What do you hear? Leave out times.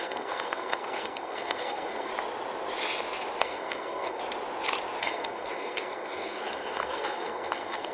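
Origami paper being folded and creased by hand: soft rustling with sharp little paper crackles at irregular moments, over a faint steady hiss.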